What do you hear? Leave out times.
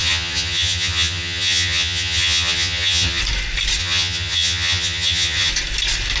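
Fishing boat's engine running steadily under way with a low drone.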